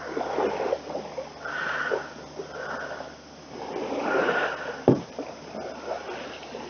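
Canoe paddle strokes: soft swishes of the paddle through the water about once a second, with a single sharp knock about five seconds in.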